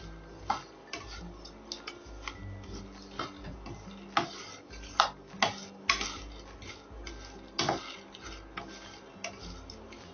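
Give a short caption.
A slotted spatula stirring makhana (fox nuts) being roasted in a nonstick pan.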